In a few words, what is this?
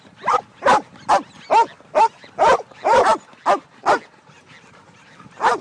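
dog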